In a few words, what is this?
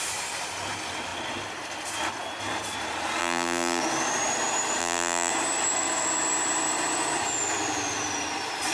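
truck engine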